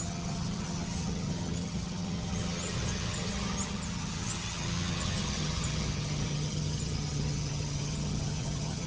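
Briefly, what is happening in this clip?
A motor running steadily with a low hum, under a faint hiss.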